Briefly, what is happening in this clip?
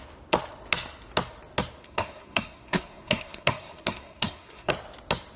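Mora Lightweight Axe chopping into a young tree trunk.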